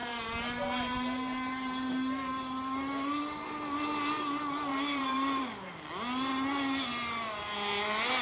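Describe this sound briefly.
Radio-controlled racing boat's motor running at speed, a steady high drone.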